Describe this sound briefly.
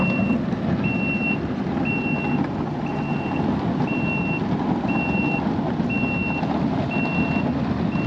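Compact track loader's engine running.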